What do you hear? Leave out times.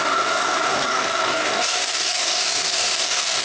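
Compressed air hissing out of an air-gun nozzle fed from a homemade gas-cylinder receiver, the spraying cutting out briefly a few times.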